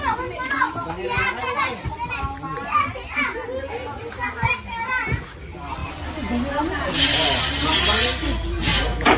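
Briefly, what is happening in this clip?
Children's and other people's voices chattering and calling, with no clear words.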